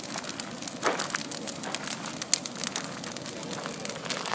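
Large wood bonfire crackling, with irregular pops and snaps over a steady rushing of flames; a sharper snap about a second in and another near the end.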